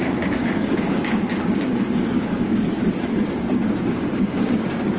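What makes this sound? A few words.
freight train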